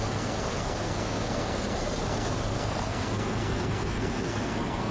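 Grain-cleaning setup running: augers and a seed cleaner moving canola and screenings, a steady rushing noise over a low, even machine hum.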